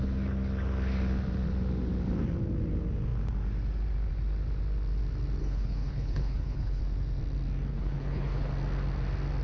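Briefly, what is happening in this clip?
Paramotor engine and propeller running steadily in flight.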